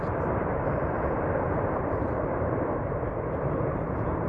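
Boeing 747 Dreamlifter's four jet engines running on the runway: a steady, dense rumble of engine noise with no change in level.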